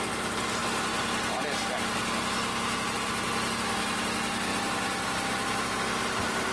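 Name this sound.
car engine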